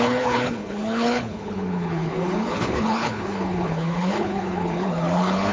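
Drift car's engine heard from inside the cabin, revving up and down with the throttle through a drift, its pitch rising and falling about once a second, with tyre squeal underneath.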